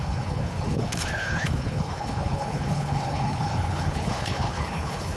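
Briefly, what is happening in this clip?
Outdoor background noise.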